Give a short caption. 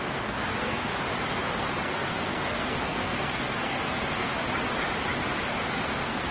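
Shallow stream rushing over rocks and small rapids: a steady, even rush of water.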